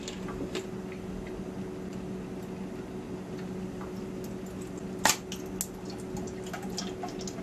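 Lemon juice being squeezed from a plastic squeeze bottle into a plastic measuring cup: light handling sounds, with a sharp click about four and a half seconds in and a smaller one just after. A steady low hum runs underneath.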